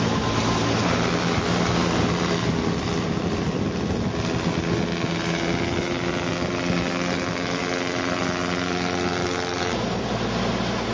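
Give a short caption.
Engine of a motorized outrigger banca boat running steadily under way on the lake.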